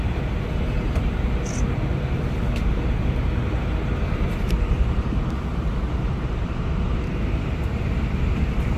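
A river tour boat's engine running steadily as the boat cruises, a low, even rumble with a faint steady hum.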